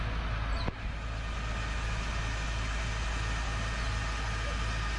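Fire truck engine running at a steady low drone while driving its water pump, with a broad hiss from the water jets, and a short break about a second in.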